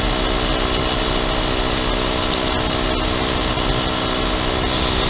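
Steady background hiss with a faint hum, the noise floor of the recording in a pause between recited verses. Just before the end the hiss changes and goes duller, at a splice between two recordings.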